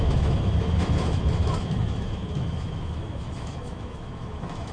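Tram running on its rails, heard on board: a low rumble that fades over the first two seconds, with a steady high whine throughout.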